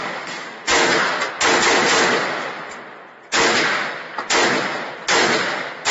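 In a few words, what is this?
rifle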